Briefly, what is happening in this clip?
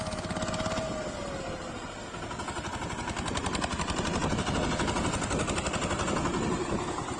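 VST Shakti 130 DI power tiller's single-cylinder diesel engine running under load with a rapid, steady knocking beat as it drives the rotary tiller through the soil.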